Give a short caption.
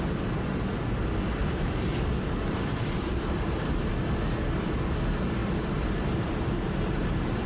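Loud, steady machinery noise aboard a ship, the main engine running in the background. It holds the same dense, even level throughout, with no distinct knocks or changes.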